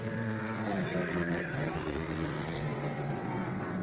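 Dirt-track racing motorcycles' engines running hard round the oval, several engine notes overlapping and their pitch rising and falling as the riders throttle through the turn.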